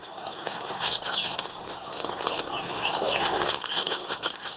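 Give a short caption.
Water with instant noodles boiling in a pot.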